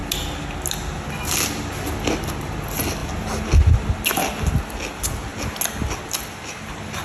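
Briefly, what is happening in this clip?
A person chewing food, with scattered small crisp clicks.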